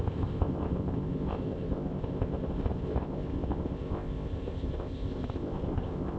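Loud, steady wind rush on the microphone of a handlebar camera on a road bicycle coasting downhill at speed.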